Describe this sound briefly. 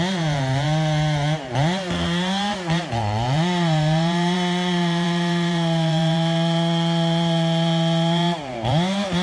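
Gas chainsaw with a long bar cutting into the base of a large tree trunk to fell it, the engine running hard throughout. Its pitch repeatedly dips and recovers as the saw is worked in the cut.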